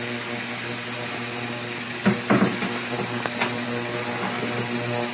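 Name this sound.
ultrasonic cleaner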